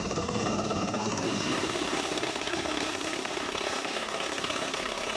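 A milling machine's cutter head skims the cast-iron face of a Mazda rotary engine end plate: a loud, steady cutting chatter over the spindle's hum. About two seconds in the sound thins out at the low end.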